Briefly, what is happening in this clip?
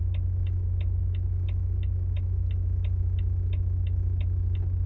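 Road vehicle driving on the highway, heard from inside the cab: a steady low engine and road drone.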